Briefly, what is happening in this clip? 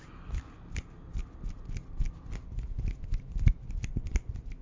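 Hand sounds close to a microphone: a steady run of quick finger taps, flicks and light rubs.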